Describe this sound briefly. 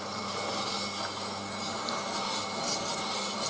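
Tormek T7 wet sharpener running with a steady low hum while a chisel in the square-edge jig is held against the turning grindstone for a final hone.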